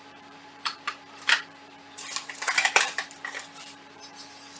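Small metal screws clinking and rattling in a parts tray as a hand picks through them: a few separate clicks, then a short burst of rattling about two to three seconds in.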